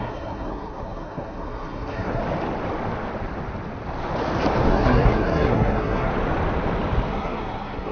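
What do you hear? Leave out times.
Ocean surf: waves washing on a shore.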